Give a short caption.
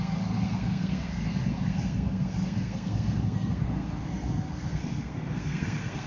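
A vehicle engine running steadily at idle, a low even hum.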